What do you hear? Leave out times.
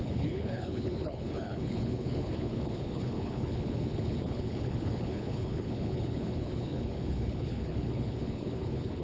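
Loud, steady rush of airflow around a glider's canopy in flight, with a low steady drone underneath.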